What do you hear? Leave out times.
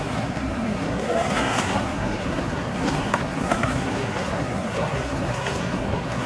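White water rushing and churning steadily out of the spillway gates of a hydroelectric dam.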